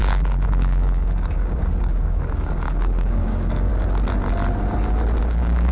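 Four-cylinder 2.25-litre diesel engine of a 1977 Land Rover Santana Series 3 running steadily under way, heard from inside the cab as a loud, constant low drone with light rattles. A brief rush of hiss comes just after the start.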